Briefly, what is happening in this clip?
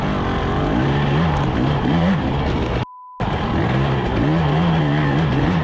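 Husqvarna TE 300i two-stroke dirt bike engine heard from a camera on the front fender, its revs rising and falling over and over as the throttle is worked.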